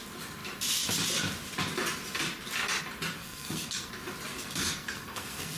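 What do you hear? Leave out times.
Power-supply cables rustling and scraping as they are pulled and routed by hand inside a steel PC case, with a few sharp clicks and knocks against the metal.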